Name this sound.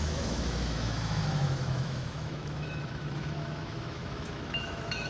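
vehicle engine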